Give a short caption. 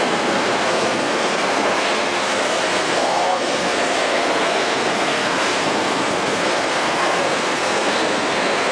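Steady, loud noise of heavy machinery: an even, unbroken din with no rhythm.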